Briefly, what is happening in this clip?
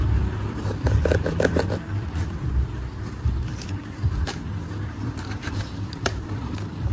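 Hard plastic clicking, tapping and rattling as a toy cash register and its corded scanner are handled and turned over.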